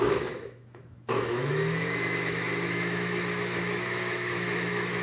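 Countertop blender blending diced peaches and yogurt into a smoothie. A brief loud burst right at the start, then about a second in the motor switches on, spins up and runs steadily.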